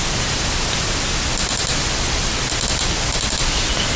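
Light, quick clicking at a computer, in short clusters of two to four clicks about one and a half seconds in and again near the end, as a file is browsed for and picked in an open-file dialog.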